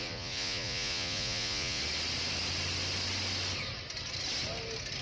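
Modified pulling tractor's engine running loud and steady at the end of a pull, its note holding and then easing off about three and a half seconds in. A voice is heard briefly near the end.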